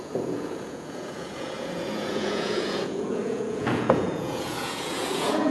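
Chalk drawn across a chalkboard in long scratchy strokes as lines are ruled on a diagram. The scraping breaks off briefly about three seconds in, and a sharp tap of the chalk follows near four seconds.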